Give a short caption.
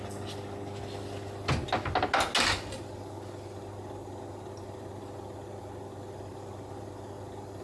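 Convection oven's fan running with a steady electric hum.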